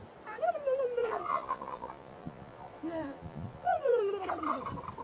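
Tom turkey gobbling twice, each gobble a quick rattling call that falls in pitch, about half a second in and again about three and a half seconds in.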